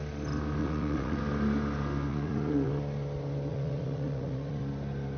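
Small boat outboard motor running at a steady speed, pushing the boat along.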